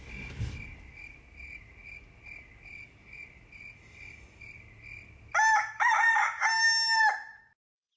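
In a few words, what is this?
rooster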